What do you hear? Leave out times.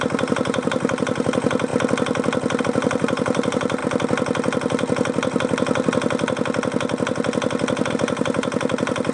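Old Fuji Heavy Industries Robin single-cylinder horizontal diesel engine running steadily, in good running order.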